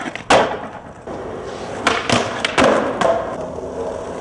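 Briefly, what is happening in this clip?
Skateboard wheels rolling on concrete and asphalt, broken by many sharp clacks and knocks of the wooden board popping and landing.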